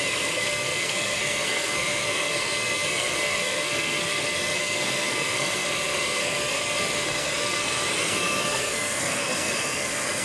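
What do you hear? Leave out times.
Ozito wet and dry vacuum cleaner running steadily while its floor nozzle is pushed over carpet: a loud, even rush of air with a steady motor whine in it.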